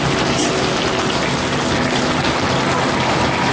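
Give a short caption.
Tomato, pepper and potato stew simmering in a frying pan: a steady bubbling hiss with small pops.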